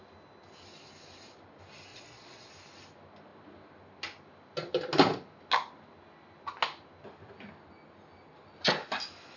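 Scattered clinks and knocks of pots, lids and utensils handled at a kitchen stovetop, loudest in a cluster about halfway through.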